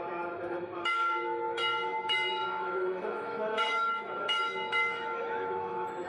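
Temple bells struck again and again, about six strikes at uneven spacing, each ringing on with a clear metallic tone that overlaps the next.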